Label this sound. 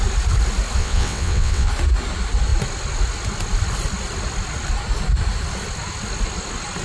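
rooster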